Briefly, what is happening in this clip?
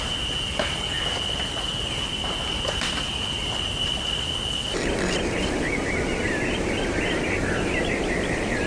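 Outdoor nature ambience in three sections. First, a steady high tone, typical of an insect, sounds over background noise, with two sharp clicks.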